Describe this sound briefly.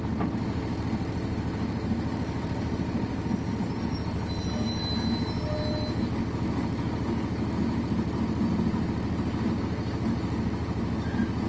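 Inline-six Cummins ISC diesel of a 1999 NovaBus RTS transit bus, heard from on board.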